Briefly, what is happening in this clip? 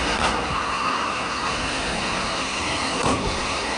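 Homemade multi-shot firework, three Roman-candle-style shot sticks joined together and set in a tube, burning with a steady hiss and firing sharp bangs at uneven intervals, seven in all.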